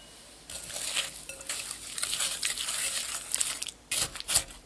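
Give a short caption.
A few light clinks.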